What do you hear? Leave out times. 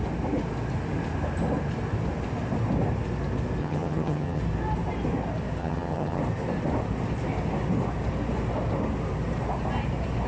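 Tobu Tojo Line commuter train running at speed, heard from inside the carriage: a steady rumble of wheels and running gear as the train picks up speed from about 65 to 85 km/h.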